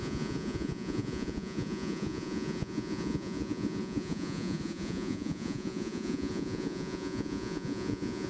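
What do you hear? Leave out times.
Kawasaki KLX250SF's single-cylinder four-stroke engine running through a Muzzy aftermarket exhaust, held at a steady high cruising speed.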